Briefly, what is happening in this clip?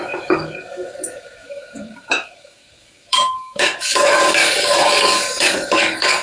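A spoon stirring and scraping rice, lentils and vegetables in an open metal pressure cooker pot, with clinks against its sides.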